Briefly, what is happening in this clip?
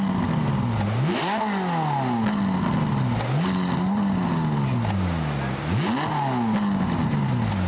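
Ferrari 458 Spider's 4.5-litre V8 revved hard while stationary.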